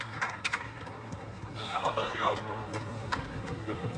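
Scattered hand claps, then a man's short shout about two seconds in, with a faint steady hum underneath.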